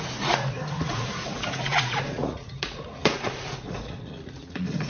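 Knife cutting the tape along the lid seam of a styrofoam shipping box: scraping and rubbing of blade and hands on the foam, with three sharp clicks.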